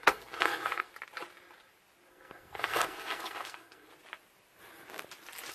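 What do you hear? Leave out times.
Footsteps scuffing and crunching on rock and grit, with rustling, as someone clambers through a cave, in three spells with quiet pauses between.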